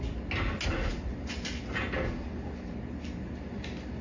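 Oven door pushed shut, closing with a thud about a second in, followed by a few lighter clicks.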